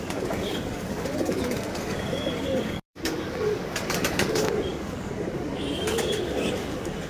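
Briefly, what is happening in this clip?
Several domestic pigeons cooing in a cage, the coos overlapping and repeating.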